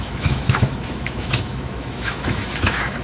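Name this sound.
book handling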